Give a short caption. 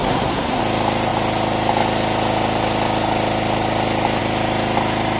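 Gigant GGL-3300 petrol generator running steadily while powering an electric kettle.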